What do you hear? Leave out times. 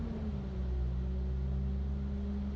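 Land Rover Discovery 2's engine pulling the truck over rough off-road ground, its revs rising and dipping several times.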